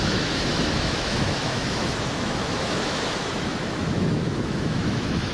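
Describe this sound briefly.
Ocean surf breaking and washing, two waves swelling up and fading away, with wind rumbling on the microphone.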